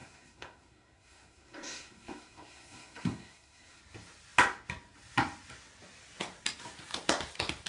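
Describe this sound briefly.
Toddlers' hands, knees and bodies knocking against a wooden climbing triangle and its slide board: irregular knocks and taps.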